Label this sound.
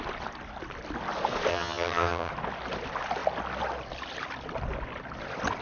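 kayak paddling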